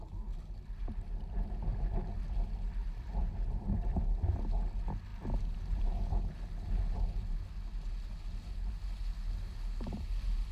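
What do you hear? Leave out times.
Wind rumbling on the camera's microphone together with water rushing and splashing against a windsurf board.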